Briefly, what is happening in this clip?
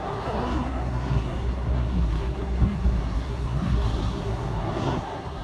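Class 221 Voyager diesel multiple unit passing at speed.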